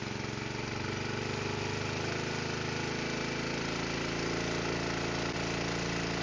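Small gas engine driving a brine sprayer's pump, running steadily. It speeds up a little about half a second in as the throttle is opened to bring the pump to 40 PSI, then holds.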